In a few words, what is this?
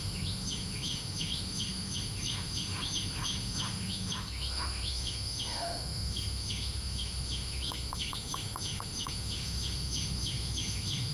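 chirping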